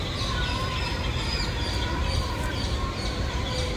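Birds chirping: many short, high chirps in quick succession, with a thinner, longer note held lower down, over a low rumble.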